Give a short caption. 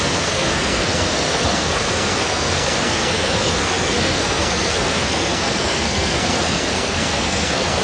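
Steady rush of creek water running over shallow rapids and a small waterfall.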